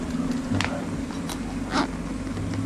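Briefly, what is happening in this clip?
Steady low hum of a running air-handler blower fan, with scattered clicks and knocks from handling.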